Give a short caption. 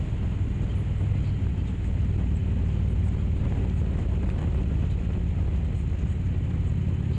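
Motorcycle engine running steadily at cruising speed, heard close from the bike itself.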